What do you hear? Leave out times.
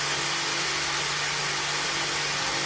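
Corded electric drill running steadily, its hollow bit grinding a hole into the wall of a thick glass jar. The bit is packed with wet paper and dipped in water to keep the glass from heating up and cracking.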